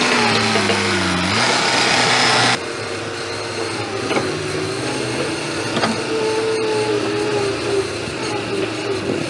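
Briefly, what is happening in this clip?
Wheeled excavator's diesel engine working under load while digging, its pitch rising and falling as the hydraulics work the boom and bucket, with a few knocks of the bucket in the soil.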